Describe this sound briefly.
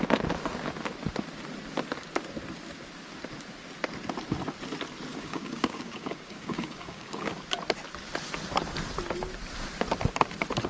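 Rain falling, with many irregular drips ticking.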